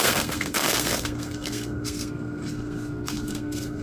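Small plastic bags of diamond-painting drills rustling as they are shuffled across a table, in two short bursts within the first second, over a faint steady hum.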